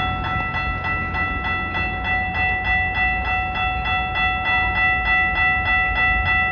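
Railroad grade-crossing warning bell ringing steadily, about three strokes a second, over a low rumble.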